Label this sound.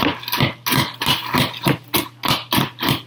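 spoon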